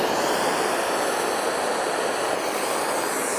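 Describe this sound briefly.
Anil peacock ('mor') ground fountain firework burning, spraying sparks with a steady, even rushing hiss.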